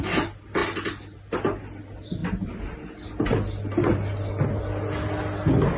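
Irregular footsteps and soft knocks of a person walking through the rooms of a house, with a louder thump near the end, over a low steady hum.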